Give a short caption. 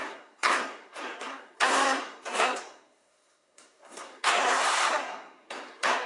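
Electric starter on a lawn tractor's 17 hp Tecumseh engine being tried again and again, about eight short knocks that each die away as the starter stalls without turning the engine over. It just can't get over the hump: the starter is stopped by too much compression.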